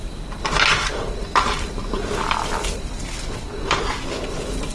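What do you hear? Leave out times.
A hand squeezing and kneading a mash of boiled Indian olives and spices in a steel plate: soft, uneven squelching with a few light clicks against the metal.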